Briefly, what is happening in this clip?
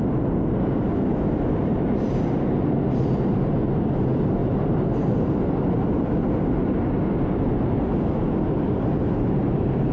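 Subway trains running past an underground station platform, a steady loud rumble of wheels on rails.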